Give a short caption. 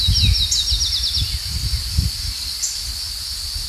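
Wind rumbling on the microphone in gusts.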